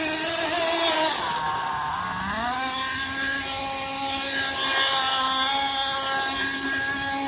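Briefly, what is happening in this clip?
Team Associated RC10GT nitro truck's XTM .18 glow engine running at high revs.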